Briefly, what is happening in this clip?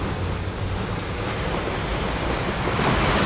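Underwater ambient noise picked up by a camera in its housing.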